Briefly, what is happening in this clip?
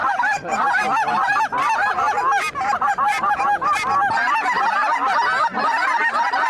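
A large flock of lesser Canada geese calling nonstop, a dense chorus of overlapping honks.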